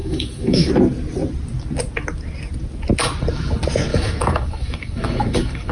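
A toddler chewing a mouthful of noodles, faint wet mouth sounds with scattered small clicks and taps and one sharper click about three seconds in.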